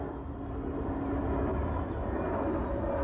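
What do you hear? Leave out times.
Jet airliner passing low overhead.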